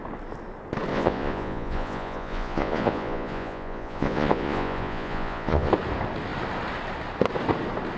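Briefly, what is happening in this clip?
Firecrackers going off again and again.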